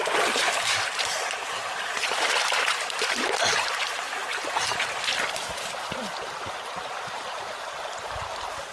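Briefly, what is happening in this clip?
Shallow stream water running over stones.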